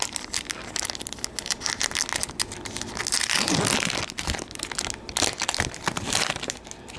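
An O-Pee-Chee baseball card pack's wrapper being torn open and crinkled by hand: a rapid crackling with louder bursts about three and a half and five and a half seconds in, dying down near the end.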